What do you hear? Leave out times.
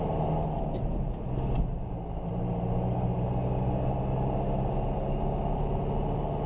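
A tractor's diesel engine heard from inside the cab while driving on the road, running steadily under load with its pitch rising and falling.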